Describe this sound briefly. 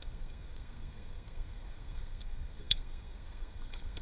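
Sparse small plastic clicks and handling noises from an action camera and its mount being fitted by hand.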